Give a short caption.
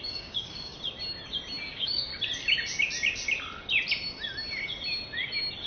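Birds chirping.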